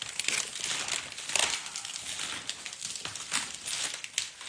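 Irregular crinkling and rustling as poster wrapping and a pouch of marker pens are handled.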